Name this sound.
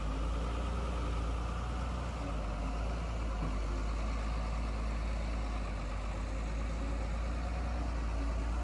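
truck engine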